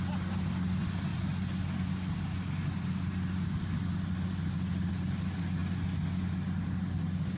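Rice combine harvester's engine running steadily, a low even hum with no change in pitch.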